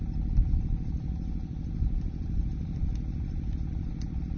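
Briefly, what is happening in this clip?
A small engine running steadily, a continuous low hum with a steady higher tone above it.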